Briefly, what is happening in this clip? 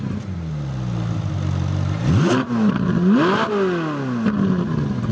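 Ferrari 458 Spider's 4.5-litre flat-plane-crank V8 revved repeatedly in park: about a dozen quick blips, each climbing sharply and dropping back to idle, some set off with a sharp crack.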